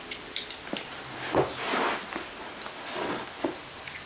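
A small blade slitting the clear tape seal on a cardboard box: a few light clicks and taps, a sharper tap about one and a half seconds in followed by a short scraping cut, and another scrape a little after halfway.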